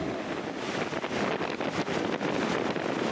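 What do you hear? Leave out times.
Hurricane-force wind howling with a steady whistling drone.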